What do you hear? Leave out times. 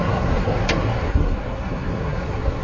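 Steady low rumble and hum inside a Boeing 737-800's cockpit as the jet taxis.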